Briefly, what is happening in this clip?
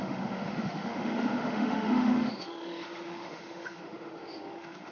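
Outboard motorboats running past at speed: engine drone over hull and wake noise.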